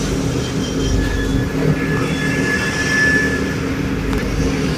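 Steady low background hum, with a few faint thin high tones coming and going above it.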